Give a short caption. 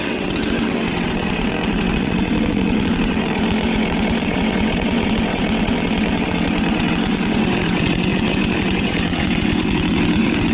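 Stihl chainsaw cutting into the base of a standing tree trunk, its engine held at high speed under load.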